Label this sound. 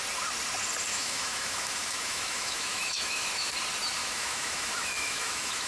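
common yellowthroat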